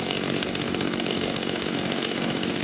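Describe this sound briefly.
Stihl 08-S two-stroke chainsaw idling on the ground.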